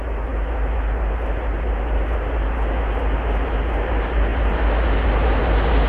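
ST44 (Soviet-built M62) diesel locomotive's two-stroke V12 engine working under load as it approaches at the head of a freight train: a steady, deep rumble that grows steadily louder.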